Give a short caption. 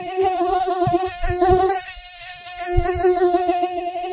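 Mosquito buzzing in flight.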